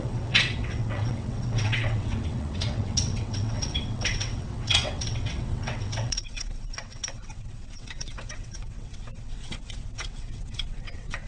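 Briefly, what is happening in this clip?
Irregular metallic clinks and taps of hand tools and timing-chain parts being handled on the engine.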